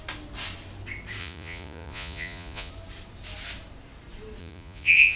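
Steel bicycle spokes clinking and rattling as they are picked up and threaded into a hub's flange holes, with light metal ticks throughout and one sharper click about two and a half seconds in. Near the end come two short, loud, high squeaks.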